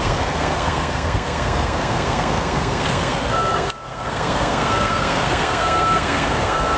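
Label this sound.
reversing alarm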